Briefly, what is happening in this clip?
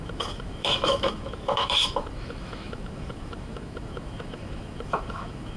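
Condor Nessmuk knife cutting small sweet peppers on a wooden cutting board.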